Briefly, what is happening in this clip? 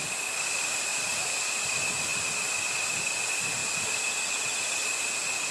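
Steady outdoor insect chorus: a continuous high-pitched chirring in two unbroken high tones over a background hiss, with faint low rumbles now and then.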